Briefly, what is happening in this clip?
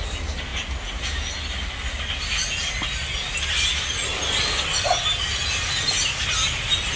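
A large flock of blackbirds calling together: a dense chatter of countless overlapping chirps and squeaks that grows steadily louder as the flock comes closer.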